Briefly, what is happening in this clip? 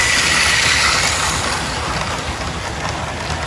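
LEGO 1:48 scale model train, a QJ steam locomotive model pulling passenger cars, rolling on plastic LEGO track: a steady hissing rattle of plastic wheels on the rails with a faint thin motor whine.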